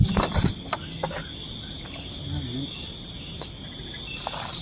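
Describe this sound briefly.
Forest insects such as crickets chirring in steady, high, even tones, with short pulsed trills now and then. Scattered clicks and knocks run under them.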